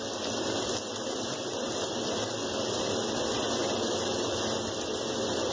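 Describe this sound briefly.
T-bone steak sizzling in avocado oil in a hot frying pan as it browns: a steady spattering hiss with scattered small pops.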